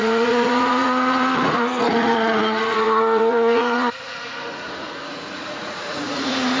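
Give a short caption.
Renault Clio R3 rally car's two-litre four-cylinder engine driven hard, the revs climbing and falling back again and again with each gear change.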